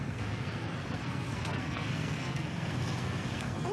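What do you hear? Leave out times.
Busy outdoor market ambience: a steady low motor hum with scattered background voices and small handling clicks.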